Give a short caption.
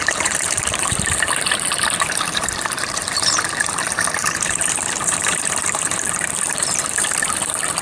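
A small stream of water trickling steadily and faintly.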